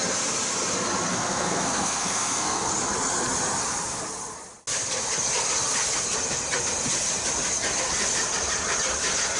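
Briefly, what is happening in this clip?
Rebuilt Southern Railway Merchant Navy class 4-6-2 steam locomotive 35028 'Clan Line' running through at speed with its train, steam hiss and rolling noise growing louder as it approaches and passes.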